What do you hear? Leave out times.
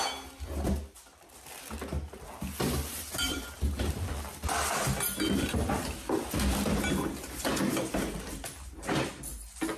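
Unpacking noise: cardboard and plastic wrapping rustling, with irregular knocks and bumps as a plastic electric lawn mower is lifted out of its box.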